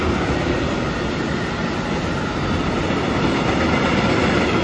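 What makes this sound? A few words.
train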